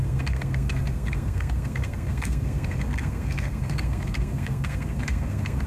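A stylus tapping and scratching on a tablet screen during handwriting: a string of irregular small clicks, a few a second, over a low steady hum.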